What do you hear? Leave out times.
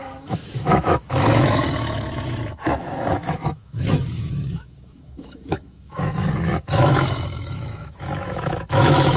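Tiger roars and snarling growls in a long string of loud outbursts over a continuous low rumble, broken by a few short pauses.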